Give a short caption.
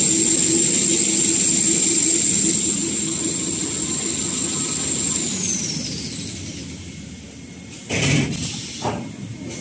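Tissue-paper rewinding line machinery running with a high steady whine over a low hum.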